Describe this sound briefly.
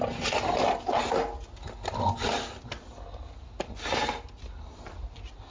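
English bulldog gnawing on a wooden skateboard deck: irregular clicks and scrapes of teeth on the wood.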